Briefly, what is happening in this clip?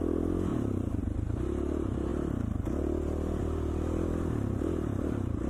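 KTM 450 dirt bike's single-cylinder four-stroke engine under way, revving up and dropping back again and again with throttle changes.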